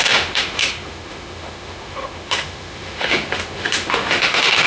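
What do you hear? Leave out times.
Crinkly plastic treat bag being worked open by hand.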